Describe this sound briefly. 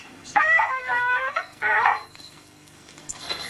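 A bull-breed terrier whining and yelping in a string of short, high-pitched cries while it hangs by its jaws from a rope, excited and straining at the hold.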